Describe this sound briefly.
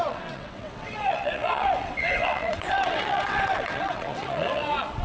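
Several voices shouting and calling over one another on a rugby pitch during a ruck.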